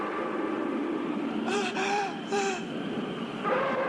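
A high-pitched voice giving three short rising-and-falling cries about two seconds in, over a steady hiss.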